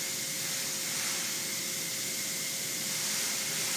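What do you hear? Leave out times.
Steady hiss with a constant hum and a higher whine underneath.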